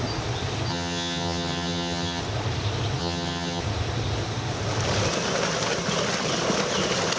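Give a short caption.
Steady rush of a small stream spilling over a rock ledge in a little waterfall.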